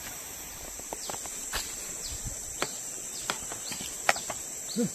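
Steady high-pitched drone of forest insects, with scattered sharp clicks and snaps through it, the loudest about four seconds in.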